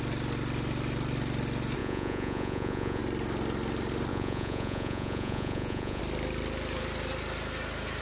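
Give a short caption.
John Deere lawn tractor's engine running as the tractor drives.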